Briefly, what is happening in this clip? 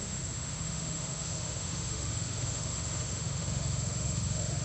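Insects droning with a steady high-pitched tone over a low background rumble.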